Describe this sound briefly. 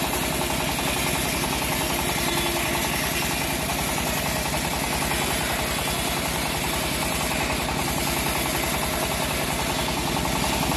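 Homemade bandsaw mill running, its blade sawing lengthwise through a teak log with a steady, dense machine noise.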